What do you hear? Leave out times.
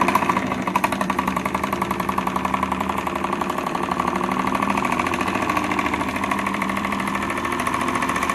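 Wilesco D20 model stationary steam engine running under steam.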